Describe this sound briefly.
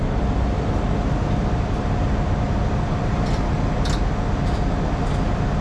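Diesel truck engine running steadily.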